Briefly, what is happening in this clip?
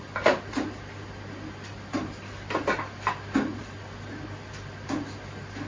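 Irregular clinks and knocks of square metal tamagoyaki pans and chopsticks as thick egg rolls are turned and shifted on the stove, over a steady low hum.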